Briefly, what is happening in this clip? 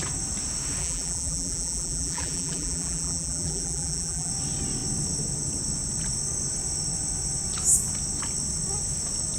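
A chorus of insects droning steadily and high-pitched over a swamp at dusk.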